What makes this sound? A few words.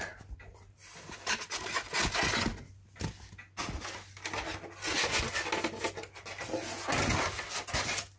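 packaging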